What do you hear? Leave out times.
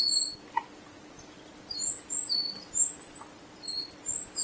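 Small songbirds calling in a forest.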